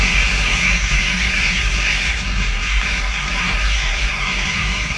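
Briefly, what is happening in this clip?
Snowmobile engine running at a steady cruising speed.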